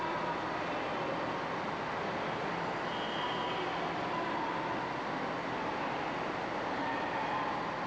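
KiHa 183 series diesel train approaching slowly on curved station track, giving a steady, loud run of engine and wheel noise with a few short, faint high squeals from the wheels.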